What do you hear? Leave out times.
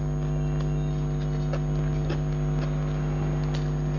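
A steady electrical hum, with faint chewing and mouth clicks from eating rice and chicken by hand. A few brief high chirps come and go.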